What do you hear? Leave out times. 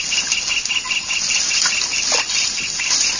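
Steady high-pitched chorus of insects in a tropical swamp.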